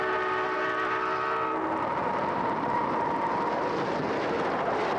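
Nathan P01235 five-chime air horn on a GE E60 electric locomotive sounding a steady chord, which cuts off about two seconds in. The rush of the passing train follows.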